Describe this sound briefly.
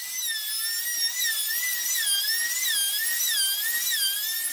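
Handheld trim router cutting a truss rod channel in a guitar neck blank: four runs of a loud high whine.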